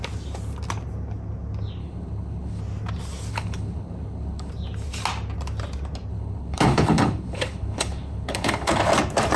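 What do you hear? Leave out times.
Plastic VCR remote control being handled: scattered light clicks.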